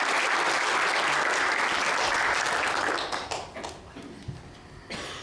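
Congregation applauding; the applause dies away about three seconds in, leaving a few scattered claps.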